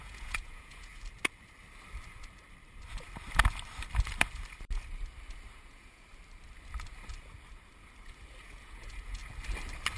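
Shallow seawater sloshing and splashing around a golden retriever wading, heard through a chest-mounted GoPro, with scattered sharp knocks and taps on the camera housing, a cluster of them a few seconds in and more near the end.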